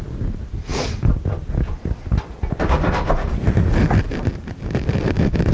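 Flush-cut saw trimming a guitar's end wedge flush with the sides: short scratchy saw strokes, sparse at first and coming quickly and densely in the second half.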